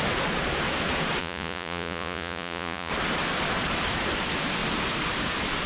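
Steady, even rush of falling water from the Ouzoud Falls, a large waterfall.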